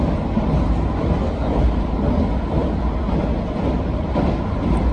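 JR local train running steadily on the rails: an even rumble with a heavy low end.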